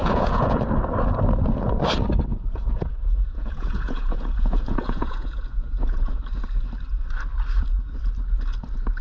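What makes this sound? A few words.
water splashing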